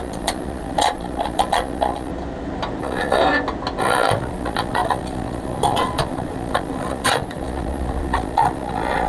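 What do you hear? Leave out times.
Irregular sharp knocks, clinks and taps of pressed-steel toy loader parts being handled and fitted together during reassembly, with a few short bouts of light scraping.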